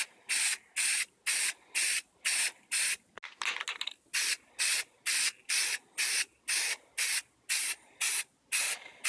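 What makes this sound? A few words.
spray can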